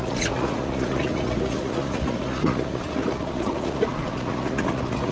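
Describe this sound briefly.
Steady drone of a boat's engine.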